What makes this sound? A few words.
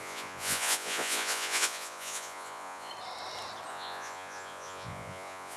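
footsteps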